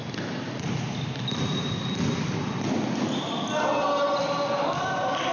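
Basketball being dribbled and bouncing on an indoor court floor in a large sports hall, a run of short impacts, with players' voices and a few short high squeaks.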